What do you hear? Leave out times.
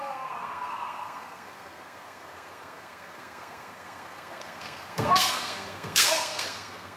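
Kendo sparring: a bamboo shinai strike with a stamping step on the wooden floor and a long kiai shout falling in pitch, echoing in the hall.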